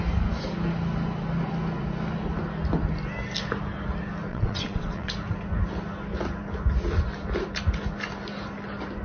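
Two people chewing and smacking their lips as they eat rice by hand, with many short wet clicks, more frequent in the second half, over a steady low hum.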